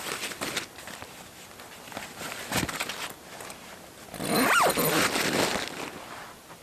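Canvas tent door being closed from inside: rustling of the flap, a dull thump about two and a half seconds in, then a zip about a second long near the middle, the loudest sound, as the door is zipped shut.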